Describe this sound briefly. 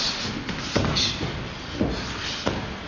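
Kickboxing blows landing on gloves and guards: a string of sharp thuds at irregular intervals, with voices calling out, echoing in a large sports hall.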